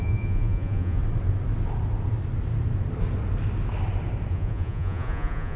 Berlin Alexanderplatz Station walk in pandemic times. Only few people around at a Wednesday around midnight.
(Sony PCMD50, DPA 4060)
Berlin, Germany, April 2021